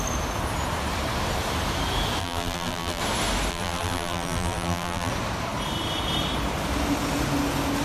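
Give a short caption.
Busy road traffic: trucks and other motor vehicles passing close by, engines running and tyres rolling on the road in a steady din.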